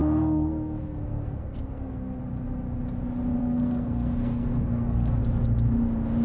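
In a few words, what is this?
car engine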